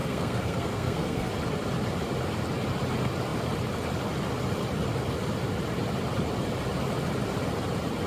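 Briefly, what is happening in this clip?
Water rushing steadily through a dam's open spillway gates and churning over the rocks below.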